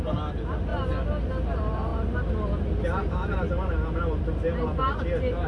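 Steady low rumble of a bus engine heard from inside the bus, with passengers' voices chattering over it.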